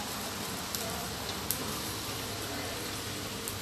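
Glass noodles and vegetables sizzling faintly and steadily in a hot stainless steel wok, with a couple of light ticks.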